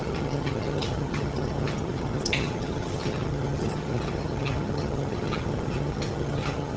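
A person chewing a hard-boiled egg with its shell on: irregular small crunches and clicks of the shell being bitten, over a steady low background hum.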